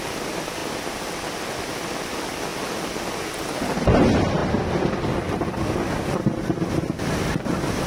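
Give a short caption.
Steady hiss of rain.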